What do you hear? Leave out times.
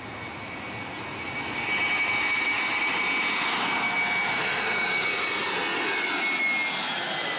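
Airbus A319 jet airliner taking off: the engine noise grows steadily louder through the takeoff roll and climb-out.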